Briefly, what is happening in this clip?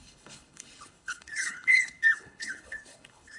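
Young Finnish Lapphund puppies whimpering and squeaking in short, high calls, some sliding down in pitch, in scattered bouts with brief pauses. Small clicks and rustles sound between the calls.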